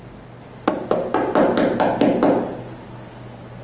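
A quick run of about eight light taps, about five a second, on the rubber outsole of an Air Jordan 13 sneaker as it is held sole-up in the hands.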